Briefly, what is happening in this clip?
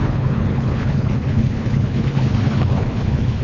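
Seaside wind and sea: a steady low rumble of wind on the microphone.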